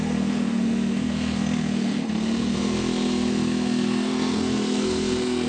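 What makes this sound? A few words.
ATV engine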